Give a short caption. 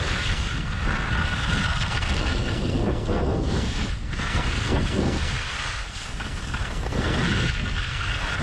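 Wind rushing over the microphone of a camera carried by a downhill skier, with skis scraping and hissing over packed snow. The noise is continuous and swells and eases through the turns.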